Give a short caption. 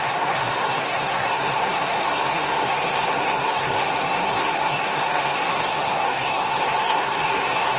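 Boeing 777-300ER's twin GE90-115B turbofan engines at takeoff power through the takeoff roll and lift-off: a loud, steady jet noise with several held tones in it.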